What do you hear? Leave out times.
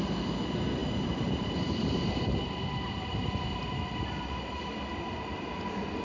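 Kintetsu 80000 series "Hinotori" limited express train pulling out and running away along the platform.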